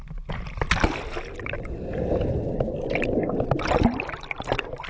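River water splashing and lapping against a camera held at the surface, with a sharp splash about a second in. Then comes a couple of seconds of muffled underwater bubbling as the camera goes under.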